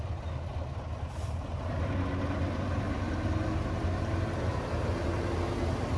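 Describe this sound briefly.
Heavy diesel earthmoving machinery running steadily, with a low engine hum throughout.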